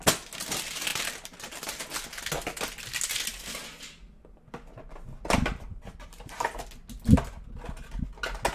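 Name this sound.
plastic wrap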